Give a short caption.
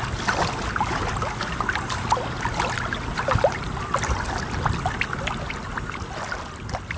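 Water splashing and lapping around a boat, full of small sharp splashes, with a steady low rumble underneath.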